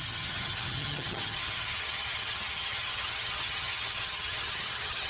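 Pork pieces frying steadily in a stainless steel pan, a continuous sizzle over a low, steady hum. A few light clicks come near the start.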